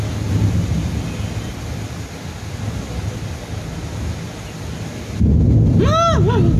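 Heavy rainstorm with wind, a steady low wash of rain and gusting air. About five seconds in, a sudden loud low rumble sets in and carries on.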